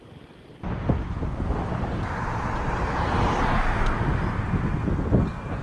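Wind rushing over a head-mounted action camera's microphone while riding along the road, starting suddenly about a second in and staying loud, with a few short knocks from bumps.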